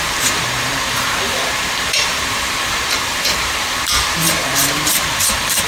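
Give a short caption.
Hand ratchet with a socket working a bolt on a brake caliper: light, fairly regular clicking, with three sharper metal clinks.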